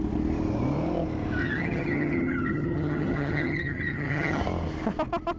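BMW M6 Gran Coupé's twin-turbo V8 revving up and down again and again as the car spins donuts, its rear tyres squealing on the concrete. Near the end, a quick run of sharp cracks.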